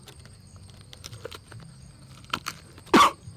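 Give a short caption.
A man chewing with small crunching clicks.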